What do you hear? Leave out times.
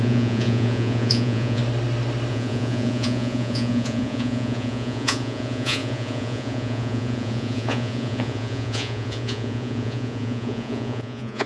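Wrench and metal hand tools clicking and clinking as the rocker plate bolts on a Harley V-twin are torqued down through a dogbone adapter.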